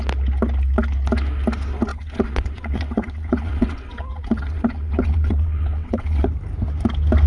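Mother dog licking and chewing at a newborn puppy's birth sac and placenta: wet smacking clicks, about three to four a second. A newborn puppy gives a brief squeak about three and a half seconds in, and a low rumble swells near the end.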